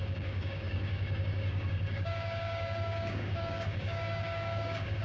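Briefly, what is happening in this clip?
Henschel diesel locomotive at speed, heard from inside the driver's cab: a steady low drone from the running train, with the horn sounding over it in a string of short and long blasts.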